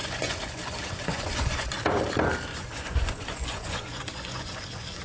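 Kitchen utensils knocking against a mixing bowl: two sharp knocks close together about two seconds in, among lighter taps and a dull thud. They come as cold water and a whisk are brought to a bowl of chickpea-flour batter mix.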